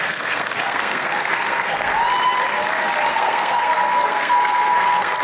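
Audience applauding, with a high steady tone held over the clapping from about two seconds in and shorter sliding tones beneath it.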